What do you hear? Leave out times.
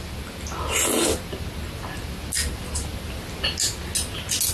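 Chopsticks and metal spoons clicking lightly against bowls as two people eat.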